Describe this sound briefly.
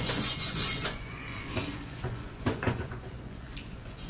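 Hand scrubbing the blackened bottom of a metal pot, coated in a white cleaning paste, with fast, even back-and-forth strokes.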